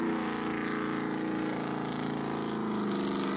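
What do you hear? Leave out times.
Supercharged V8 of a PaxPower V8 Ford Raptor pickup revving hard as the truck accelerates, its pitch climbing and dropping with each rev.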